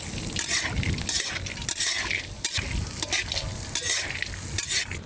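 Chopped onions and cashew nuts sizzling as they fry in hot ghee in a kadhai, stirred with a utensil that scrapes the pan in quick, irregular strokes. The stirring stops shortly before the end.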